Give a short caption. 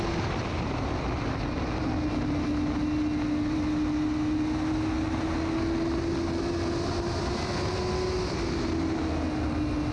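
Suzuki GSX-R 600's inline-four engine running hard on track over a heavy wind rush.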